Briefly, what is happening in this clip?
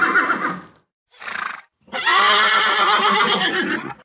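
Horses neighing and whinnying: a run of about five loud calls with short gaps between them.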